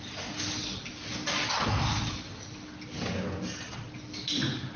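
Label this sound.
knock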